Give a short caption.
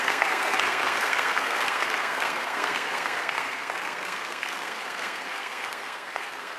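Audience applauding steadily, a dense patter of many hands clapping.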